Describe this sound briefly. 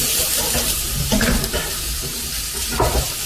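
Chopped vegetables sizzling steadily in oil and butter in a hot frying pan, with a few knocks early on from the pan and utensil.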